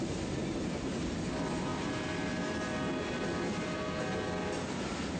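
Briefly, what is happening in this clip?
Freight train of tank cars rolling past close by.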